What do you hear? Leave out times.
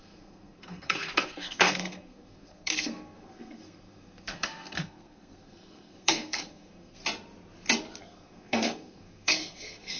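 Stainless steel pot and plate clinking and knocking as boiled corn cobs are lifted out and set down on the plate: about a dozen irregular clatters, some in quick clusters.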